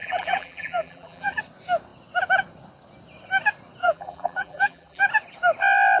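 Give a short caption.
Quail calling at a net trap.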